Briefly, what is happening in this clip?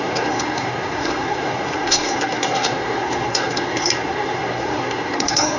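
Light metallic clicks and clinks of valve spring parts and hand tools being handled on an LS cylinder head while the new valve springs are fitted.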